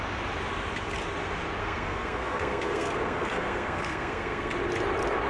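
Rolls-Royce Trent XWB turbofan engines of an Airbus A350-900 climbing out after takeoff: a steady jet roar that grows louder as the aircraft nears overhead, with a droning engine tone coming in over the last few seconds.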